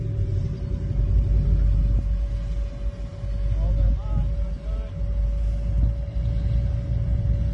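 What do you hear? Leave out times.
Rock-crawler buggy's engine running at low revs as it crawls up a rock ledge, its deep rumble swelling and easing with the throttle, under a steady thin whine.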